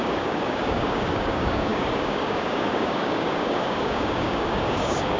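Steady rushing of a fast, shallow river flowing over a rocky bed.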